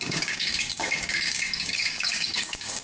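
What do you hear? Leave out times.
Hot oil sizzling and crackling steadily in an aluminium wok.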